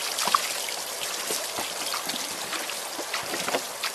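Water trickling and splashing, with scattered small clicks and knocks.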